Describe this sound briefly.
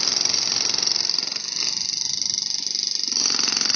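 Electric demolition hammers (breakers) running, their chisel bits chipping up old clay roof tiles.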